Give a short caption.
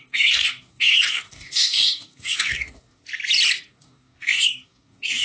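Budgerigar calling insistently.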